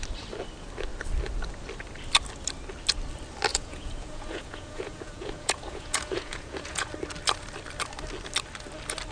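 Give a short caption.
A person biting and chewing grilled beef.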